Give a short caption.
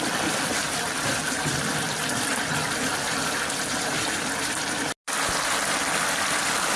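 Beef ribs in a thick sauce bubbling and sizzling steadily in a frying pan as the sauce reduces.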